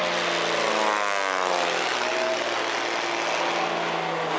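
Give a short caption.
Several propeller aircraft fly low overhead in formation.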